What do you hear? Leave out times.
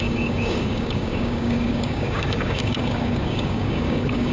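Fishing reel being cranked to retrieve a spinner lure: a faint low gear hum in short stretches, with a couple of light clicks.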